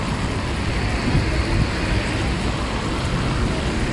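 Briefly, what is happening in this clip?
Wind buffeting the microphone of a bicycle-mounted camera while riding, a low uneven rumble.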